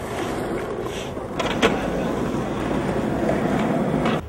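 Skateboard wheels rolling on pavement, with a couple of sharp clacks of the board about two seconds in; the rolling cuts off suddenly near the end.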